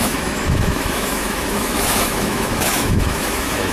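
Cotton saree fabric rustling as it is shaken out and unfolded, with brief swishes about one and a half and two and a half seconds in, over steady background noise.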